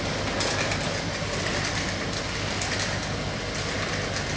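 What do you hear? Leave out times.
Bombardier AGC regional multiple unit pulling away and moving off, its engines running with a steady low hum.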